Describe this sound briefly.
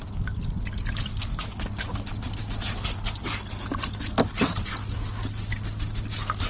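Water trickling and dripping off a freshly lifted whitebait net, with many small crackles and taps as a hand works along the wet mesh.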